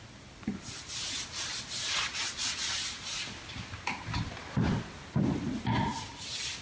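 A hand-held applicator pad rubbing dark stain onto a hardwood floor along the baseboard, in quick scrubbing strokes, while the edge is cut in by hand. About four and a half seconds in come three short knocks close together, louder than the rubbing.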